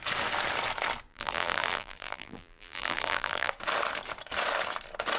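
Loose steel bolts, nuts and springs clattering and clinking in a plastic parts case as a hand rakes through them, in several spells of rummaging.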